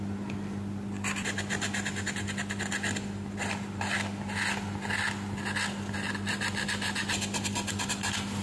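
Emery paper rubbed back and forth over a remote control's circuit board tracks in a quick run of scratching strokes, sanding the coating off the LCD connector tracks. The strokes start about a second in and stop shortly before the end, over a faint steady hum.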